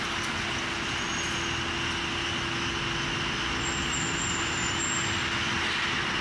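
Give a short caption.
Steady outdoor hum and hiss of industrial plant and traffic around the brewery buildings, with a steady tone underneath.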